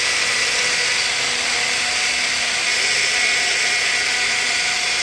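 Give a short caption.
Electric mixer grinder blending mango, coconut water and ice into a shake. A few clicks.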